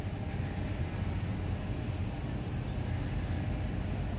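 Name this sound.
engine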